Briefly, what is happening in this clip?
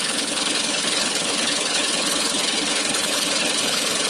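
A car engine idling steadily, heard from in front of the car.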